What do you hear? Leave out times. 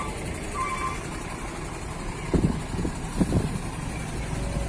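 Large box truck with tandem rear axles driving past close by, its diesel engine and tyres rumbling.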